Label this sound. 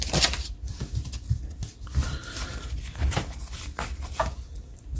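pack wrapper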